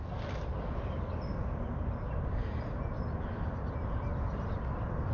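Steady low rumbling noise, with a few faint high chirps about one and a half seconds in.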